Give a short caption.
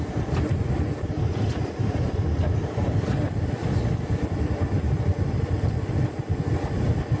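Steady cabin noise inside a Boeing 747-400 on its descent to land: a low rumble of engines and rushing air.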